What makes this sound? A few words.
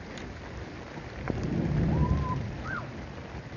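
rain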